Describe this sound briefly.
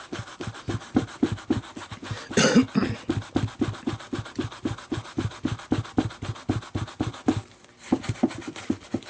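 Fast, short rubbing strokes over the leather of a Zett infielder's baseball glove, buffing it lightly in place of polishing.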